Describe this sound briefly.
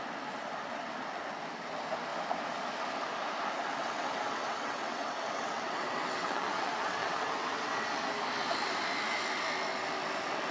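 City street traffic at a tram stop: a steady rumble of passing road vehicles and trams.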